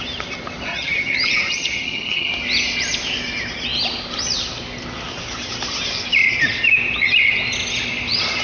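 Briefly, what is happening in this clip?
Wild birds calling.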